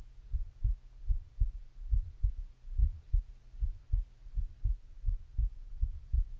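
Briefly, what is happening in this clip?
A person's heartbeat picked up through the skin of the belly: steady, deep thumps in pairs, lub-dub, over a low steady hum.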